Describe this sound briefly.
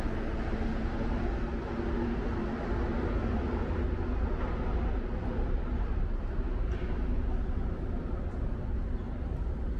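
Rubber-tyred Montreal Metro train running through the station: a steady loud rumble with a low hum.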